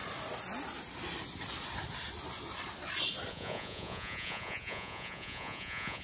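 Pressure-washer lance spraying a steady jet of water at a motorcycle and onto wet pavement.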